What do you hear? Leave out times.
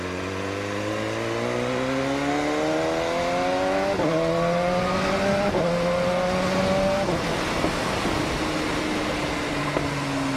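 BMW S1000RR's inline-four engine pulling hard through the gears.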